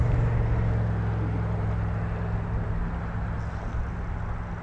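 Motor vehicle engine hum, low and steady, slowly fading as the vehicle passes and moves away.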